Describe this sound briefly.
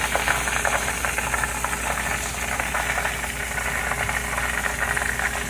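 Breaded chicken wings frying in hot oil, a steady sizzle, as the wings are lifted out.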